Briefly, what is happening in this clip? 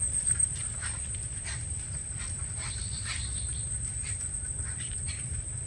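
Forest ambience: a steady high-pitched insect drone over a low rumble.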